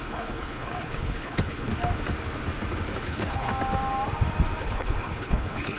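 Computer keyboard being typed on: a run of quick, irregular, faint key clicks over a low background rumble.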